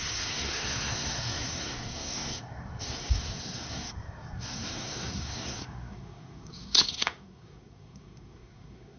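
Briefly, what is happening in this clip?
Airbrush spraying paint onto small model-car wheels.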